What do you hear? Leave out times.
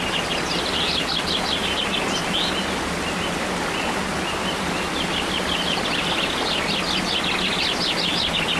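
Birds singing over a steady rushing noise like running water or rain.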